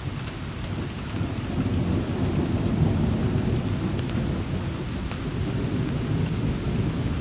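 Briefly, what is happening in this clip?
Thunderstorm: thunder rumbling low and continuously under steady rain.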